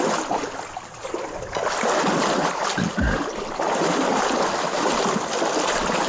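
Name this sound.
water splashing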